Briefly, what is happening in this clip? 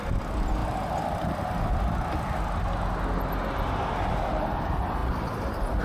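Wind rumbling on the microphone of a moving bicycle.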